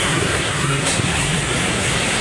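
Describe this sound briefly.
Steady low engine hum with road traffic noise.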